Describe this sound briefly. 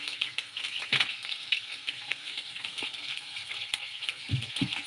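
Fish pieces sizzling in hot ghee on a tawa griddle: a steady, dense crackle of spattering fat.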